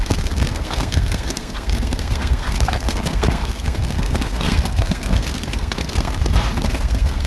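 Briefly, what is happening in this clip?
Gusting wind rumbling on the microphone, with scattered small knocks and ticks throughout.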